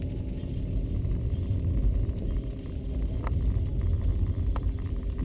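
Steady low rumble of a car's engine and tyres on a wet road, heard from inside the cabin. Two faint clicks come in the second half.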